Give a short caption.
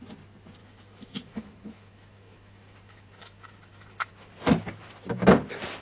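Small clicks and taps of parts of a 3D printer kit being handled and fitted onto its frame.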